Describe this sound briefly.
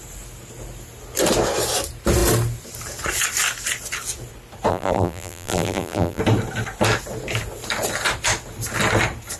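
Gloved hands working stiff insulated wires into a circuit breaker in a metal electrical panel: irregular small clicks, knocks and rubbing throughout.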